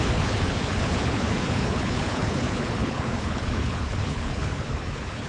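Ocean surf breaking and washing over a rocky boulder shore: a steady rush of waves.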